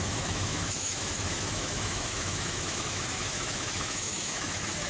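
Small diesel shunting locomotive's engine idling steadily, with a constant low hum.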